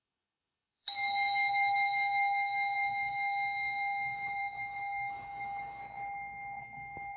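A singing bell struck once, about a second in, then ringing on with a slowly fading, gently pulsing tone whose higher overtones die away sooner. It marks the start of a time of silent prayer.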